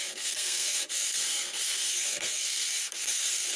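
Close-up rubbing and scratching made by fingers working right at the phone's microphone: a steady hiss with a few sharp clicks.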